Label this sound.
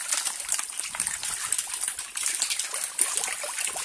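water splashing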